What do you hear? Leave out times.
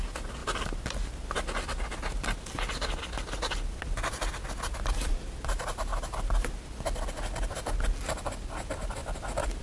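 Lamy fountain pen nib scratching faintly across journal paper in irregular short strokes as cursive handwriting is written.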